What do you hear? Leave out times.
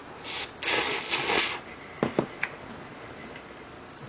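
A person slurping creamy bacon carbonara noodles.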